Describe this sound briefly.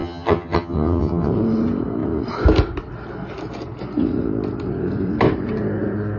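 Sharp plastic clicks and rustling as a die-cast model car is worked loose from its clear plastic display case.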